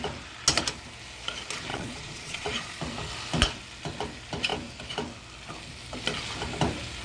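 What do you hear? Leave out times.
A metal spoon stirs chicken pieces through a thick masala in a stainless steel pot, knocking against the pot's sides and bottom again and again over a steady sizzle of frying.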